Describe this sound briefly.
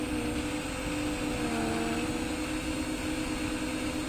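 Modded MJX Bugs 3 quadcopter in flight: its brushless motors and Gemfan 6045 three-blade props make a steady buzzing hum.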